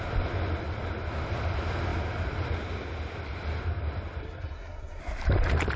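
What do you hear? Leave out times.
Water rushing past a surfboard-mounted camera as the board moves through the surf, with wind buffeting the microphone in a low rumble.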